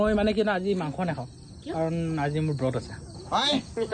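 People talking in short phrases, with crickets chirping faintly and steadily in the background. A brief, sharp voiced exclamation comes near the end.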